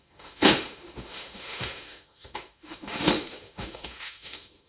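Old corrugated cardboard box being torn open by hand: a few short tearing and rustling sounds, the loudest just over half a second in.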